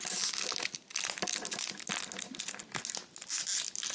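Foil wrapper of a Pokémon trading-card booster pack being peeled open by hand at its crimped seam, crinkling and tearing in quick runs of crackles with a brief pause about a second in.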